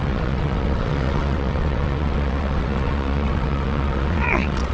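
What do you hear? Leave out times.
New Holland CX combine's diesel engine idling steadily, with a couple of sharp metal clicks as the corn header's drive shafts are connected.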